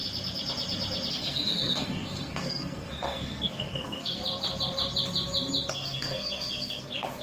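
A songbird singing in fast trills of high repeated notes, one run at the start and a second, longer run from about halfway, ending in a few downward-sweeping notes. A few faint clicks in between.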